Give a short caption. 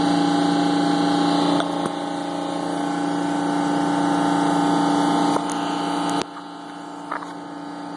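Steady machine hum with several fixed pitches.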